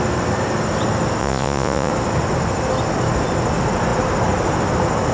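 Steady high-pitched buzzing of insects over a low, even rumble, with a few faint short chirps.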